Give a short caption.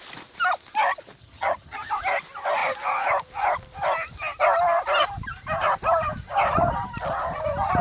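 A pack of hunting hounds giving tongue, many overlapping yelping and baying voices at once: the cry of hounds that have just started their quarry.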